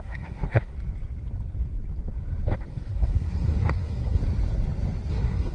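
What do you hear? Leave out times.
Heavy wind buffeting on an action camera's microphone as a kiteboard rides fast over choppy water, with the rush of spray and scattered short splashes and knocks as the board hits the chop.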